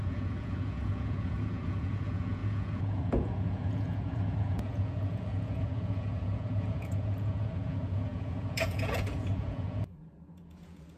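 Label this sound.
rumble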